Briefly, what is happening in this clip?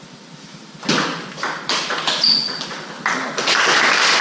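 Table tennis ball clicking and pinging off bats and table in short exchanges.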